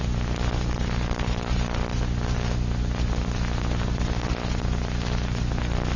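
Steady crackling static over a low electrical hum, with no programme sound: an audio dropout on the old tape recording.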